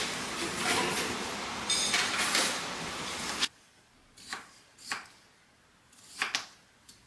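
Busy café ambience with dishes and cutlery clattering, cut off abruptly about three and a half seconds in. Then a knife slices through soft food onto a wooden cutting board, four short knocks about a second apart.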